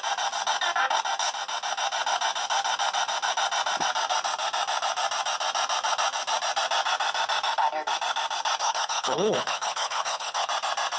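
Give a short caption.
P-SB7 Spirit Box sweeping rapidly through radio stations: a steady, choppy hiss of static with brief voice-like fragments breaking through now and then.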